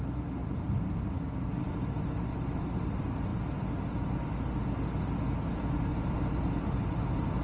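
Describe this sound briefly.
Steady low rumble of a car driving along a suburban road: tyre and wind noise picked up by a camera mounted outside on the car's roof.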